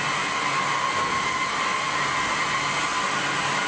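Steady forge-shop machine noise: an even rush like moving air, with a steady high whine running through it. It cuts off suddenly near the end.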